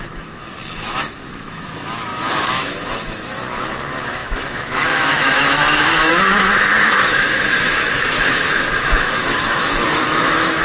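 Motocross bike engine heard from a camera mounted on the bike while racing. It is quieter for the first few seconds, then about five seconds in it gets louder and the pitch climbs as the throttle opens, holding at high revs.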